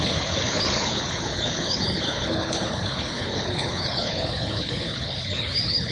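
Steady hiss of rain falling on paving and trees, with a bird giving a few short, high chirps over it.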